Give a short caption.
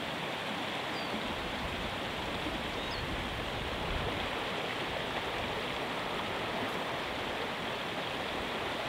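Steady rushing of a mountain stream running over rocks.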